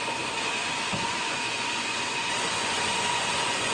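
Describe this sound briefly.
Large sawmill band saw running steadily: a constant high whine over a loud hiss.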